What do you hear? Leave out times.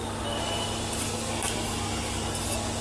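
Silicone spatula stirring thick gram-flour and ghee batter in a nonstick pan as it is poured into sugar syrup.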